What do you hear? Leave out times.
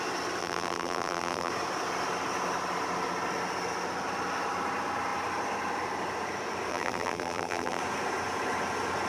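Tour boat's engine running steadily at cruising speed, with water rushing and spraying along the hull. The hum holds an even pitch throughout.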